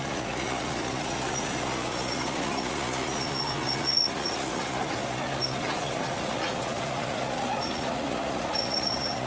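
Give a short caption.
1977 Caterpillar D8K crawler dozer on the move, its diesel engine running loud and steady.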